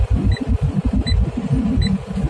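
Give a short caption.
Low, uneven rumble of a car's engine and tyres heard from inside the cabin while driving over a rough dirt road.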